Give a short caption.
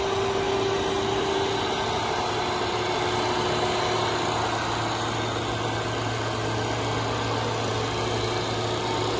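Internal grinding attachment of a Ribon RUR 1000 cylindrical grinder running: its belt-driven spindle and motor give a steady hum with a steady mid-pitched whine.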